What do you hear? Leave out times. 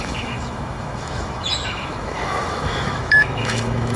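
An eight iron striking a golf ball off grass turf.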